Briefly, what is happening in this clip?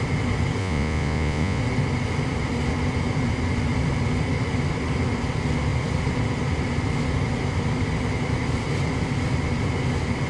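Lennox EL180 gas furnace's combustion air inducer motor running steadily with a constant whine.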